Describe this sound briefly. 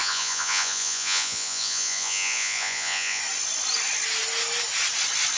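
Forest ambience.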